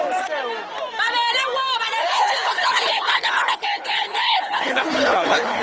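A crowd of people talking and shouting over one another, with several voices at once.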